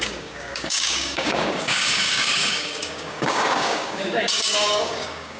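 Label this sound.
barbell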